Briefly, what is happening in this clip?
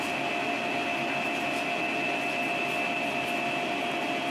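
Steady machine hum with a high whine over it, broken by sharp snips of small scissors cutting soft candy.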